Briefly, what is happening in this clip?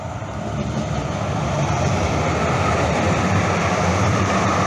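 Light rail train arriving at a station platform.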